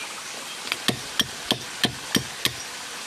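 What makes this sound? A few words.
hatchet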